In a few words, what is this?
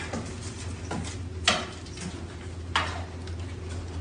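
knocks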